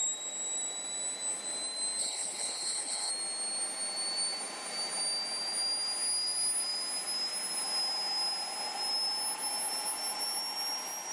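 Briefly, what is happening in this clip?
KingTech K142 G4 model jet turbine going through its automatic start sequence.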